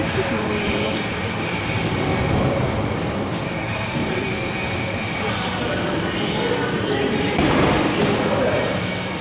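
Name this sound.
medicine ball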